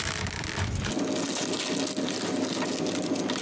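Plastic Amazon mailer bag crinkling and rustling faintly as it is handled and pulled open, busiest in the first second.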